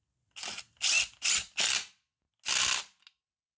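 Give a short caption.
Cordless power driver with a socket running bolts on a Honda Odyssey engine mount in short bursts.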